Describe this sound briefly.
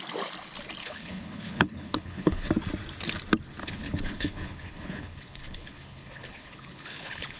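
Handling sounds of landing a bass on a spinning rod.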